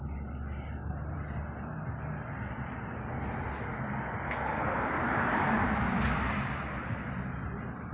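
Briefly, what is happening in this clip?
A car passing along the street.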